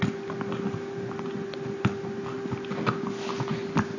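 French bulldog puppy chewing and mouthing a rope toy: faint scattered clicks and rustling, with a few sharper ticks.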